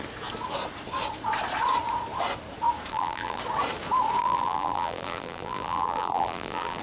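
Muscovy ducks giving soft, short cooing calls at one pitch, off and on, a couple of them drawn out longer.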